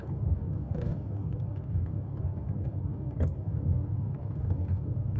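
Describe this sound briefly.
Cummins ISL9 six-cylinder diesel of a 2011 NABI 40-SFW transit bus, heard from on board: a steady low rumble with frequent rattles and clicks from the body.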